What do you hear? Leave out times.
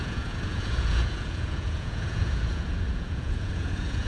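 Motorcycle engine running at low speed with steady road and traffic noise while filtering between cars.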